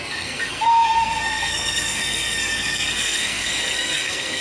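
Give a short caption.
Train of passenger coaches pulling away over the station tracks.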